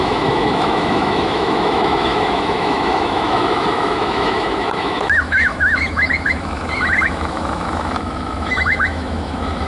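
The rumble of a passenger train receding along the track, fading; then a sharp click, followed by a bird calling in quick rising-and-falling chirps, in two bursts, over a low steady hum.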